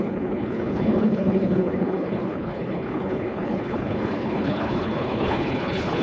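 City road traffic passing close by, a steady rumble of engines and tyres, with a heavy diesel lorry going past near the end.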